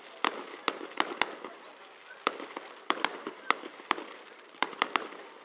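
Fireworks display: shells bursting in a rapid, irregular series of sharp bangs, about a dozen, coming in quick clusters.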